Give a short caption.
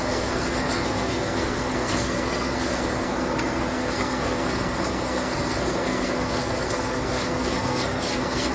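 Steady motor hum with a constant pitch, with faint scratchy rubbing strokes from a cloth and plastic-gloved hands working over a leather shoe.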